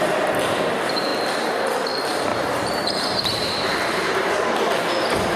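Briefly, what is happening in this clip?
Table tennis balls clicking off bats and tables in rallies at several tables at once, echoing in a sports hall, over a steady murmur of voices.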